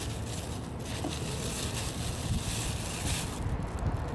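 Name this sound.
ambient noise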